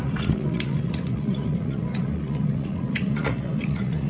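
Meat sizzling on a tabletop yakiniku grill over a steady low hum, with scattered light clicks of chopsticks against bowls.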